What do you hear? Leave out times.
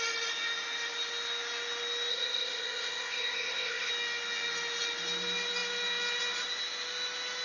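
Handheld rotary tool running with a steady high whine, its small bit grinding metal at the joint of a steel machete blade and its brass ferrule. It bites harder in three louder rasping spells, with fine rapid chatter between them.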